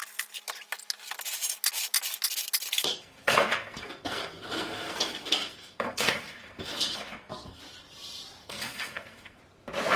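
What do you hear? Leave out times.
Kitchen pots, pans and utensils clattering.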